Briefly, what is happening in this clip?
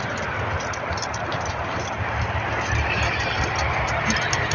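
A horse cantering on a sand arena: soft, muffled hoofbeats over a low rumble, with scattered light ticks throughout.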